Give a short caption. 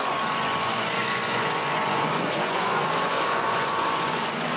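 Several demolition derby cars' engines revving at once, their pitches rising and falling and overlapping, over a steady noisy din.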